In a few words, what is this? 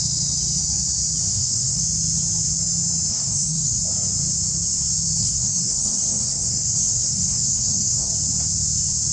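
insects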